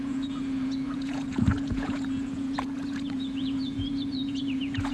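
A steady low hum, with small birds chirping in short calls and a few sharp knocks, the loudest about one and a half seconds in.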